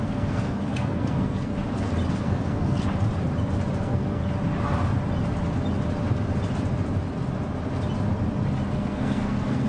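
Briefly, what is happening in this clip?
Route bus's diesel engine running steadily at road speed, heard inside the cabin with tyre and road noise.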